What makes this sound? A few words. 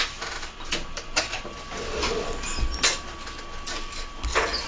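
metal buckles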